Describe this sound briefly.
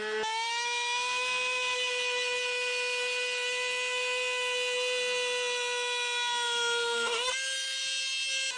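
Oscillating multi-tool running with a steady high whine as its blade cuts through a plastic skid plate.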